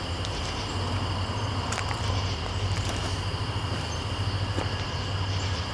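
Insects trilling steadily in two high, unbroken tones over a steady low rumble, with a few faint clicks.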